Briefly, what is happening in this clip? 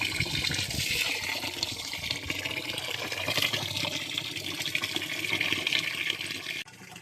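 Water from a hose pouring into a plastic drum of foamy mix, a steady rushing splash.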